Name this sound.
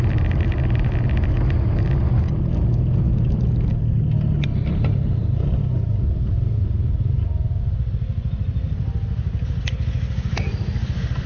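motorcycle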